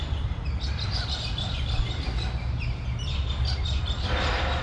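Birds chirping and twittering over a steady low rumble, with a short rustle about four seconds in.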